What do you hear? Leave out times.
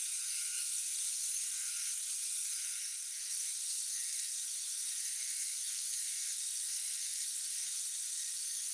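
Belt grinder running with an abrasive belt, grinding a dark handle block to shape: a loud, steady high hiss with whining tones.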